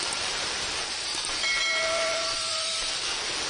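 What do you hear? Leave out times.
Angle grinder with a cutting disc cutting into a stainless steel railing: a loud, steady hiss of the disc biting the metal.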